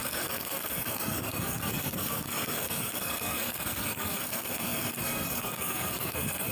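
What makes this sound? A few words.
welding arc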